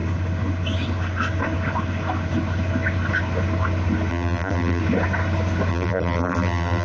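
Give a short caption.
Plasser & Theurer PBR-400U-RS ballast regulator running with a steady engine hum, its plough pushing the track ballast so the stones crunch and clatter.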